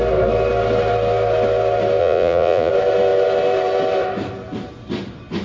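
Steam locomotive chime whistle blowing one long chord of several tones over a low rumble, cutting off about four seconds in. It is followed by a few separate puffs that fit a locomotive's exhaust.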